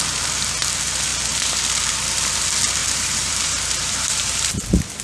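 Leaf-litter fire burning on a forest floor: a steady hiss with scattered sharp crackles and pops. Near the end the fire sound falls away and a couple of dull thumps are heard.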